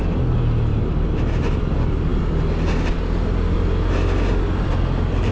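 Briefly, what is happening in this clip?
Yamaha Aerox scooter cruising along the road: a steady drone of engine, wind and road noise with no distinct events.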